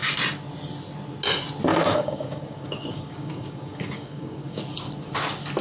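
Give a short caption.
Kitchen knife cutting green tomatoes on a wooden cutting board, with faint scraping strokes.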